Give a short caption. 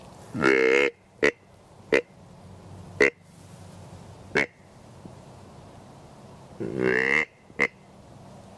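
Whitetail deer grunt call (grunt tube) blown by a hunter to imitate a buck and draw deer in.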